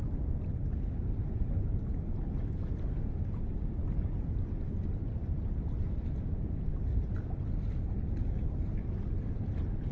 Kupiskis, Lithuania, at the dam